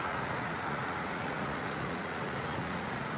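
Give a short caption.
Road traffic noise heard from a moving vehicle on a city road.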